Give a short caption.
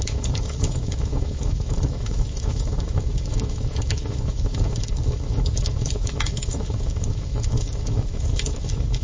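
Log campfire burning: a steady low rumble of flames with frequent sharp crackles and pops scattered throughout.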